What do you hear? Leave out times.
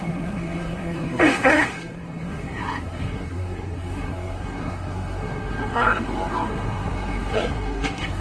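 Vehicle engine running steadily.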